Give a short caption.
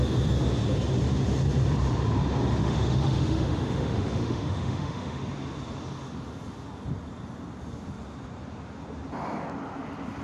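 Pesa low-floor tram pulling into a platform and braking to a stop.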